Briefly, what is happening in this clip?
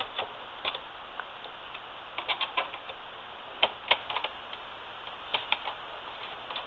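Irregular clusters of light clicks and taps from a small screwdriver working a stubborn screw out of a laptop's plastic bottom case.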